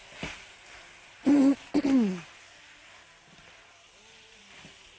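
Beef strips and sliced onion sizzling steadily on a hot grill pan as they are stirred, with a spatula clack about half a second in. The loudest sounds are two short vocal sounds about a second and a half and two seconds in, the second sliding down in pitch.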